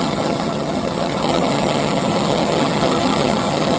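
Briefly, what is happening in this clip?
Handheld propane torch burning with a steady hiss, its flame heating a chainsaw exhaust deflector to burn carbon out of it.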